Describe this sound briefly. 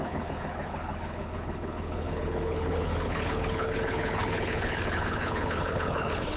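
John Deere 5055D tractor's three-cylinder diesel idling with steady, even firing pulses, run to circulate freshly changed hydraulic oil.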